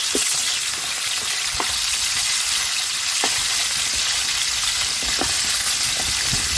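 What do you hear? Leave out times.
Raw chicken pieces frying in hot corn oil in a wide aluminium pan over a wood fire.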